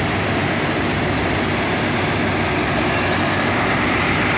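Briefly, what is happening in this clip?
State Railway of Thailand GEA-class diesel-electric locomotive No. 4559 idling at a platform: a loud, steady engine hum.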